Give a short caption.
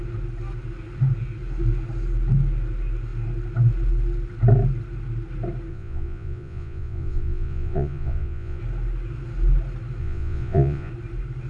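Olson 25 sailboat beating through chop, heard through a mounted camera: a steady low rumble of wind and rushing water, with irregular knocks as the hull slaps into waves.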